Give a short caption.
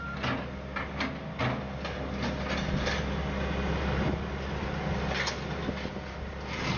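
Deere 120C excavator's diesel engine running under hydraulic load while its bucket scrapes and knocks broken concrete slab on the pavement.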